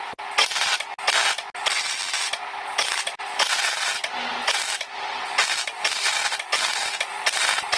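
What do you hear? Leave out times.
MIG welding arc crackling on steel tube.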